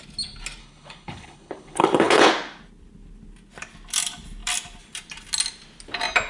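Hand wrenches working tight bolts on a go-kart's engine mounting: scattered metallic clicks and clinks of tools on bolts, with a louder rasping burst about two seconds in and more clusters of clicks later on. The bolts are tight and are being worked loose.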